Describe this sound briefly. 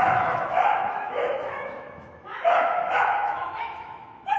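A dog barking over and over in quick runs of short barks, echoing in a large indoor arena.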